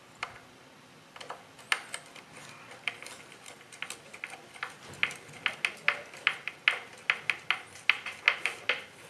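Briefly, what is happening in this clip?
Hand screwdriver driving screws into plywood to fasten a motor mount, with two long runs of rapid metallic clicking.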